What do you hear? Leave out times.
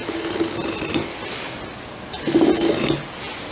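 Wooden blocks being handled and set down on a wooden bench: scattered light knocks, taps and scrapes.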